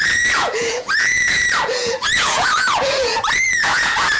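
A woman screaming in terror or pain, about four long, very high-pitched screams in a row, each sliding down in pitch before the next one starts.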